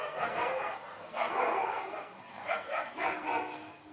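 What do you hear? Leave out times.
A dog barking in several separate bursts.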